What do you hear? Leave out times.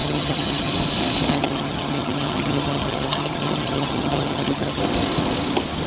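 Wind rushing over the microphone of a bike-mounted camera on a road bike riding at about 37 km/h, mixed with tyre and road rumble. The noise is steady and loud throughout.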